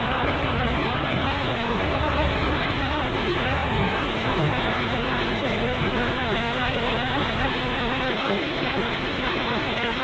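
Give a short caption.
Radio-controlled model airplane's motor and propeller heard from on board, running steadily through the take-off run and climb. The sound is a loud, dense rushing noise with a faint low hum that shifts in pitch a few times.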